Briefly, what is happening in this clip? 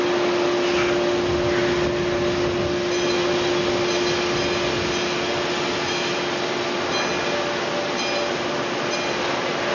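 Demolition excavators' diesel engines and hydraulics running steadily, with a constant droning whine.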